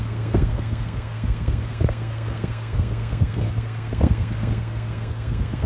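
Motorboat engine running at a steady hum while towing, with wind buffeting the microphone in irregular low thumps.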